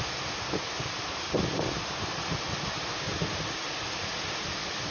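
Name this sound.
wind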